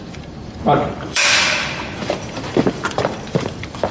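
A film clapperboard snapped shut once, a single sharp clap about one and a half seconds in that rings briefly in the room, marking the start of take two for picture-and-sound sync. A few small clicks follow.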